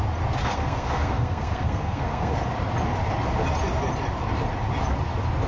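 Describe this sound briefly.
Cable-pulled airport tram running on rails along its guideway, heard from inside the car: a steady low rumble of wheels and car, with a few faint clicks.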